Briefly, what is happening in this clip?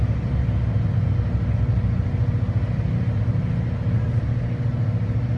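A steady low motor hum runs throughout.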